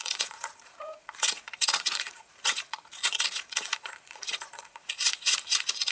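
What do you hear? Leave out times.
Swiss Army knife blade carving a wooden spoon by hand: runs of short, sharp scraping cuts as shavings come off the wood, in bursts with brief pauses between.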